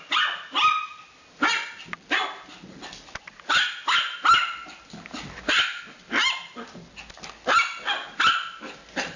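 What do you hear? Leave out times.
A dog barking over and over in quick bursts, pausing briefly a few times, while playing at a hamster.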